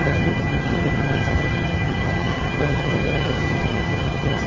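The BLUE STAR 2 car ferry's engines and machinery rumbling steadily as the ship berths, with a steady high-pitched whine of several tones over the low rumble.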